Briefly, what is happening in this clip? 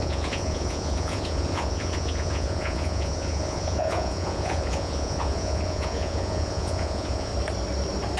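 Crickets trilling steadily at a high pitch over a low hum, with scattered short clicks from a leopard feeding at a metal basin of water.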